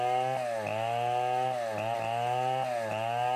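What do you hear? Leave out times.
Two-stroke Stihl chainsaw cutting through a palm log at high revs.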